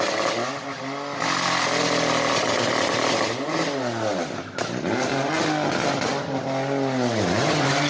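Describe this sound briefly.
Rally car engine revving hard as the car accelerates away through the gears, its pitch climbing and dropping back with each shift.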